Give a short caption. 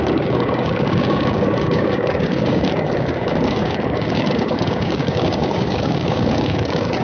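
2017 Triumph Bonneville T100's 900 cc parallel-twin engine running steadily while the bike is ridden.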